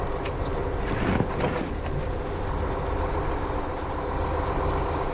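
Semi truck's diesel engine running steadily as the truck rolls slowly, heard from inside the cab as a low drone.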